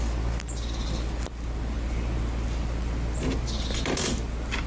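A steady low hum, with two sharp clicks in the first half and a short, louder knock about three-quarters of the way through.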